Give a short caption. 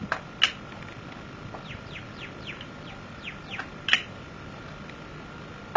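Birds chirping sparsely over a faint steady high hum: a few short, sharp chirps.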